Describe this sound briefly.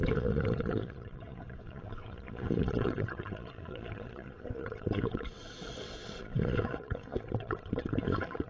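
Muffled water sound, as heard underwater.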